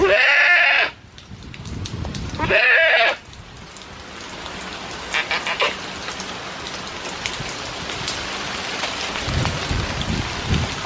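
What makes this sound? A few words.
goat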